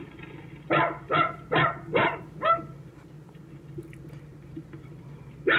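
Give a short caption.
Dog barking over and over in quick runs of two to five barks with short pauses between runs, over a steady low hum, heard as playback through a screen's speaker.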